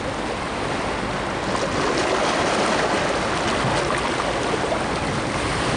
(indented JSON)
{
  "title": "Jizatay, Ponso no Tao - Waves and tides",
  "date": "2014-10-30 09:56:00",
  "description": "Small pier, Sound of the waves\nZoom H2n MS +XY",
  "latitude": "22.03",
  "longitude": "121.54",
  "altitude": "6",
  "timezone": "Asia/Taipei"
}